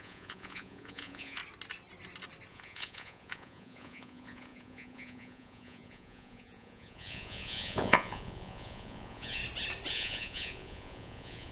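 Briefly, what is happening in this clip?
Handling noise: irregular light clicks, taps and rattles of tools and parts being worked on a plywood jig, with no motor running.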